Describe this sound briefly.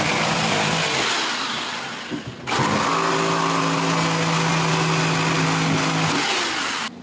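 Electric jigsaw cutting through marine plywood in two long runs with a brief stop between.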